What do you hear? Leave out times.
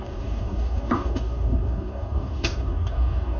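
Kitchen knife slicing tomatoes on a plastic cutting board.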